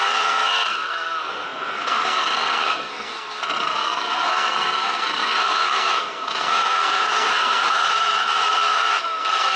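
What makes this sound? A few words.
dirt bike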